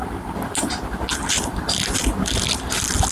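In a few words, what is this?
fabric rustling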